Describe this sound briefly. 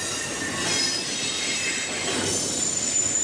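Double-stack container train of well cars rolling past: a continuous rumble and rattle of the cars, with the steel wheels squealing in high, shifting tones throughout.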